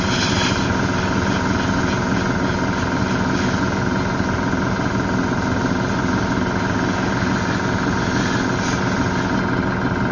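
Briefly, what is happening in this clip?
Small airbrush compressor running with a steady motor hum, while the airbrush hisses as it sprays paint.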